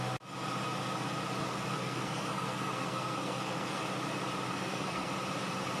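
Pepper grinding mill running steadily with a constant mechanical hum while it turns out ground pepper powder; the sound briefly cuts out about half a second in.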